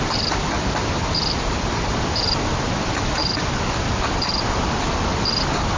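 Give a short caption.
Light, scattered clicks of a pheasant pecking at feed.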